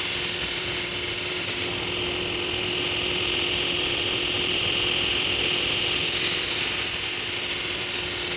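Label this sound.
belt grinder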